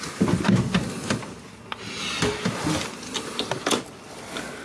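Ignition and starter of a Volvo Penta boat engine being worked for a cold start: a sharp click about a second in, then scattered clicks and a short mechanical whirring.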